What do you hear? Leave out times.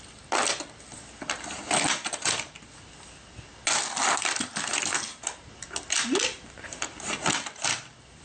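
Irregular sharp plastic clicks and clacks, some in quick clusters: toy die-cast monster trucks being loaded into and fired from the launcher of a Hot Wheels Monster Trucks Epic Loop Challenge playset, clattering on its plastic loop track.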